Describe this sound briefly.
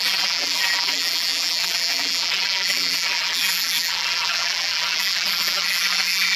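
Electric angle grinder running with its disc cutting into a metal plate for a hoe blade: a steady motor hum under a loud, continuous grinding hiss that eases and picks up again several times as the disc is pressed into the steel.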